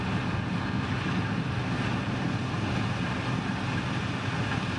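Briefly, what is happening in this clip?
John Deere 9560STS combine and a tractor running side by side, their engines a steady loud drone under load while the combine harvests corn and unloads it on the go through its auger into a grain cart.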